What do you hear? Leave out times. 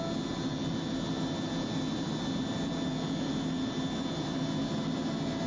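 CNC router running, its spindle head moving across a sheet on the bed: a loud, steady mechanical drone with a higher tone that comes and goes several times.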